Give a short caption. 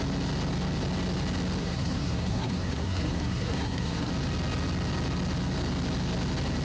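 Spartan SRT XD zero-turn mower's 33-horsepower Briggs & Stratton Vanguard V-twin engine running steadily while mowing.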